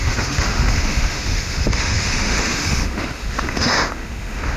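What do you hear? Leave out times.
Mountain bike descending a dirt singletrack, heard from a rider-mounted action camera: a steady rush of wind on the microphone and tyre noise, broken by frequent short rattles and knocks from the bike over roots and rocks.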